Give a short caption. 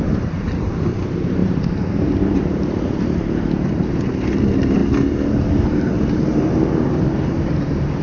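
Wind noise on the microphone and bicycle tyres hissing on a rain-soaked road.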